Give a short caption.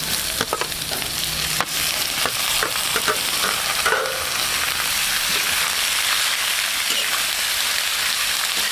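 Chopped pork intestines going into hot oil in a metal wok, pushed off a steel tray and stirred with a metal ladle. Clinks and scrapes of ladle on metal come first.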